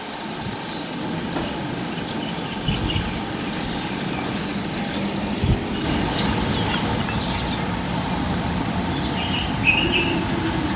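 Outdoor ambience: faint, scattered short chirps of small birds over a low, steady rumble, with a hiss that comes in about six seconds in.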